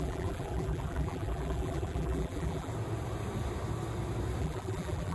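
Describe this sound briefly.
Case IH 2388 Axial Flow combine harvester running steadily while harvesting barley, its six-cylinder turbocharged Cummins engine and threshing machinery giving an even, low hum.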